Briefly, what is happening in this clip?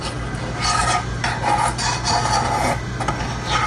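A couple of sharp clicks.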